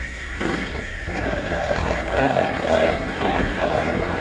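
Electric kitchen mixer running steadily, beating a thick cream cheese filling in a bowl; it gets a little louder about one and a half seconds in.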